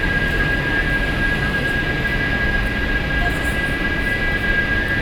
National Taiwan University Hospital Station, Taipei - air conditioning noise
outside of the MRT station, air conditioning noise, Sony PCM D50 + Soundman OKM II